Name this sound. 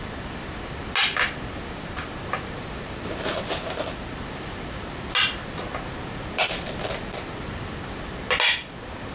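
Go stones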